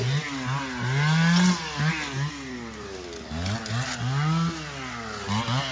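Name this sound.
engine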